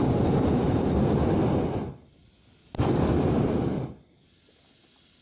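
Hot-air balloon's propane burner firing in two blasts, an even roar that starts and cuts off abruptly: the first runs to about one and a half seconds in, the second lasts about a second before the sound drops to a faint background.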